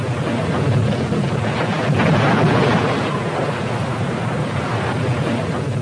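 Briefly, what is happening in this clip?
Loud, continuous low rumble of a passenger train crashing at high speed into a heavy steel container on the track and ploughing on through the wreckage.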